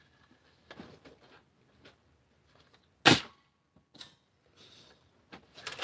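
Caliburn spring-powered foam-dart blaster being handled with a few light clicks, then fired about three seconds in with one sharp crack. A second, longer clatter follows about five and a half seconds in.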